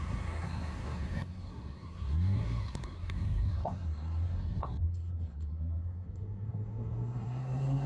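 BMW K 1600 GT motorcycle's inline-six engine idling steadily, then revving as the bike pulls away. Two brief sharp chirps come about a second apart midway, and the engine rises again near the end.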